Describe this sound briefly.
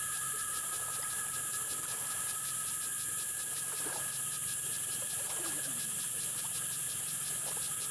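Insects and frogs calling in a steady chorus: a continuous high buzz and fast trilling, with two steady pitched tones beneath and a few short sweeping calls.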